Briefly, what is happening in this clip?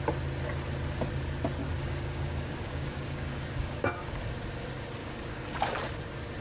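Flood water rushing and splashing through a cranberry bed's bulkhead, with several sharp knocks and clicks as a metal hook probes the bottom board for a rock.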